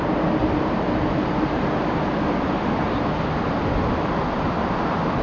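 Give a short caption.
Steady road traffic noise, a continuous rumble and hiss from vehicles crossing the bridge overhead.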